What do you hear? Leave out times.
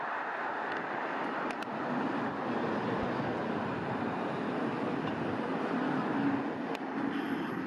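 A tram running along the street, a steady rumble mixed with traffic noise, with a few sharp clicks.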